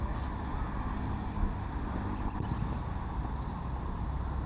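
Insects chirping in a high, pulsing trill over steady outdoor background noise, with one sharp thump of a football being kicked about two and a half seconds in.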